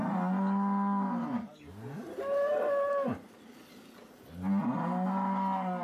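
A cow mooing three times: two long calls with a shorter one between them, the long calls dropping in pitch as they end.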